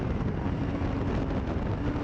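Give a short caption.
Yamaha YZF-R6 (2005) inline-four engine, breathing through an aftermarket Roadsitalia silencer with the dB killer removed, at racing speed. The revs climb and fall over and over, with sudden drops in pitch at each gear change and a long rising pull late on, over a steady rush of noise.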